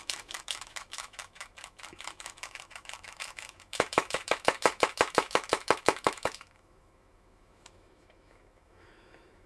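Rapid, evenly spaced sharp clicking, about six to seven clicks a second, louder in its second half, stopping abruptly about six and a half seconds in.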